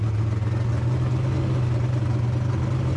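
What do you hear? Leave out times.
Jet sprint boat's engine, heard from the cockpit.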